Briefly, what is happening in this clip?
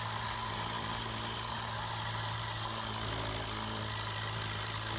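Tornado-style air-powered cleaning gun blasting compressed air and cleaning solution into car carpet: a loud, steady hiss with a low hum underneath.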